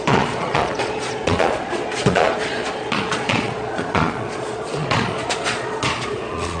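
A basketball bouncing on a concrete slab and banging off a wall-mounted hoop: a string of sharp, irregular thuds, one or two a second.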